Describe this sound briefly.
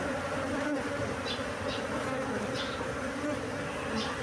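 A mass of honeybees humming steadily around their opened nest.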